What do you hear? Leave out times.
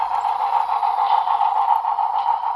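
Model train rolling past on its track: a steady rolling whir of small metal wheels on rail behind a model PRR K4 steam locomotive, a little louder as the cars pass closest.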